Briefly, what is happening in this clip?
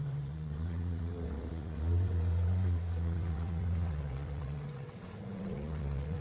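Off-road 4x4 engines running and revving while pulling through deep mud, the revs rising and falling.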